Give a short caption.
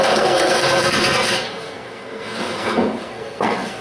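Small block plane shaving the wooden loom of a Greenland kayak paddle: a scraping hiss with each cut, in repeated strokes with uneven pauses between.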